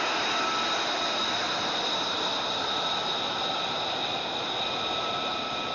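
F-35 fighter's turbofan engine running as the jet taxis: a steady rushing hiss with a high, steady whine on top.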